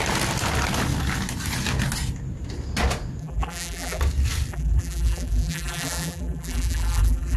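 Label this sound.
plastic packaging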